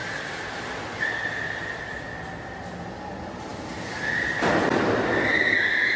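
Golf cart tyres squealing on the smooth concrete floor of an enclosed parking garage as the cart turns sharply: a steady high squeal that grows louder about four and a half seconds in.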